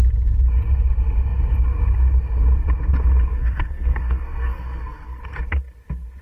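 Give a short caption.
Mountain bike ride on a dirt forest trail heard through a bike-mounted camera: heavy wind rumble on the microphone with tyre and frame noise while rolling.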